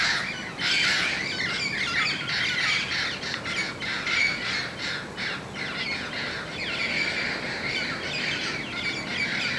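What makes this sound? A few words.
parrot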